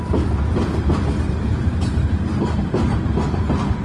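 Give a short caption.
CSX freight train of hopper and tank cars rolling slowly past: a steady low rumble with frequent irregular clacks and knocks from the wheels on the rails.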